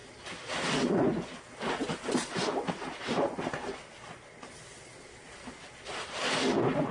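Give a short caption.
Thick suds squished and squeezed in rubber-gloved hands with a soaked sponge: wet squelching and crackling foam in four bursts with pauses between.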